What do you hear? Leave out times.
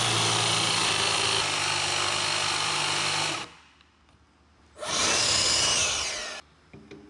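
Cordless drill with a Forstner bit boring into a wooden blank.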